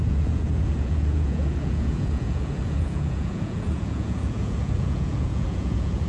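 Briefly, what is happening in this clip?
Passenger ferry running past at speed.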